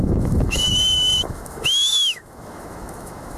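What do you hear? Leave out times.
Sheepdog handler's whistle commands to working border collies.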